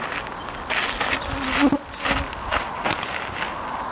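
A flying insect buzzing close past the microphone: a hum that swells to a sharp peak about two seconds in, then fades.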